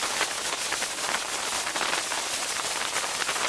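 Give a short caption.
Surf on a sandy beach: a steady hiss of small waves breaking and washing up the sand.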